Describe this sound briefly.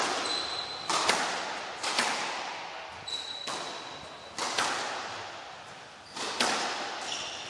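Squash rally.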